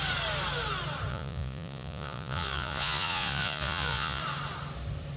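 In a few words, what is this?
power drill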